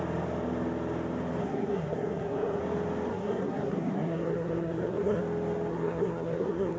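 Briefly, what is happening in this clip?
A Cessna 172M's four-cylinder Lycoming engine and propeller, heard from inside the cabin.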